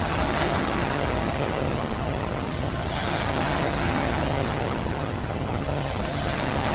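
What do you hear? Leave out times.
Water washing and lapping in surges that swell and fade, with wind on the microphone over a steady low rumble.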